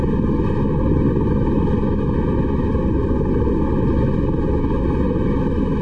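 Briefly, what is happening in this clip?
Helicopter running, heard from inside its cabin: a steady low noise of engine and rotors that does not change.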